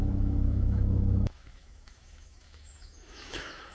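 A steady low mechanical hum, like an engine running, cuts off suddenly about one and a half seconds in. Quiet woodland ambience follows, with a faint bird call near the end.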